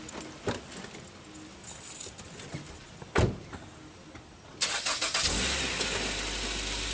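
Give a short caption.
SUV door handled with small clicks.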